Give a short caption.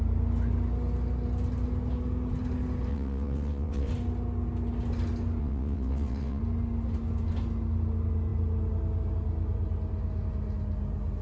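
Interior sound of an Alexander Dennis Enviro400 double-decker bus on the move.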